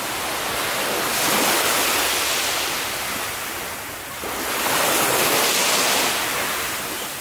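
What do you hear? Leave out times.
Small sea waves breaking and washing up a beach.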